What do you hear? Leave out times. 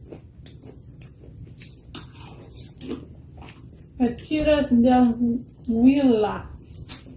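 Light scattered rustles and crunches of a plastic snack bag being handled and crunchy wheat puffs being eaten.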